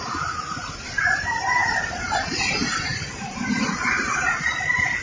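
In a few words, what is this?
rooster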